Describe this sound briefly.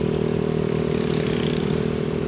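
Yamaha NMAX 155 scooter's single-cylinder engine running at a steady cruising speed, with road and wind noise.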